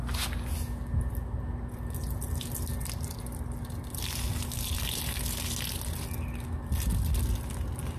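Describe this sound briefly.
Water trickling and dripping out of a pellet-pierced plastic water bottle onto concrete.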